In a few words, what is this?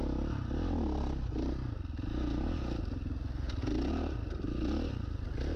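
dirt bike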